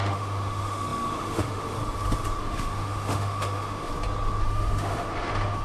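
Cement mixer running with a batch of sand-and-cement mortar turning in its drum: a steady low hum with a thin steady whine above it, and a few scattered clicks.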